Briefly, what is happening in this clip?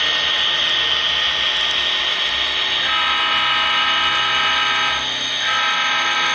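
Diesel locomotives rolling past with steady running noise and a slowly rising whine.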